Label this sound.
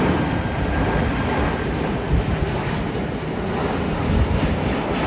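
jet airliner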